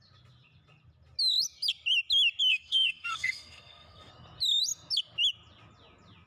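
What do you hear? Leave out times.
Male Oriental magpie-robin (kacer) singing loudly in short bursts of rapid, sharp, high notes, the 'tembakan' shots.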